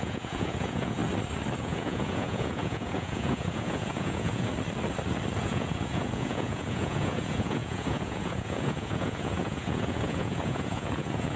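Sawmill saw ripping a dry bengkirai (yellow balau) beam lengthwise, a steady, loud, dense cutting noise that changes abruptly near the end as the cut finishes.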